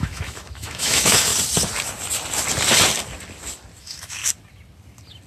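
Tent fabric rustling as it is handled and pulled aside, in irregular bursts, the loudest about three seconds in, followed by one short click.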